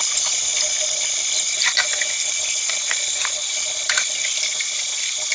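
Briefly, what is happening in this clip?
Vegetable fry sizzling in hot oil in a pan.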